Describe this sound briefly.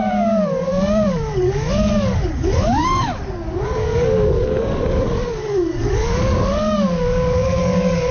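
FPV racing quadcopter's brushless motors and propellers whining, heard from the onboard camera, the pitch rising and falling with throttle over a low rushing noise.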